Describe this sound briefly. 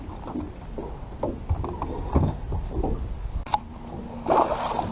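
Water lapping against a small fishing boat's hull.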